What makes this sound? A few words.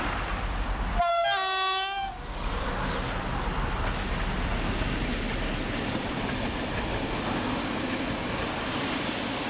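diesel locomotive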